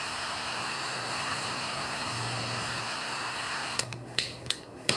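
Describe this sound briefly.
Cohiba jet torch lighter burning with a steady hissing flame while toasting the foot of a cigar.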